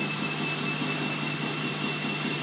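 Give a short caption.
Bosch WFF2000 washing machine spinning up: the drum motor's whine climbs slowly and steadily in pitch over a steady low hum as the drum gathers speed. The load of towels is out of balance.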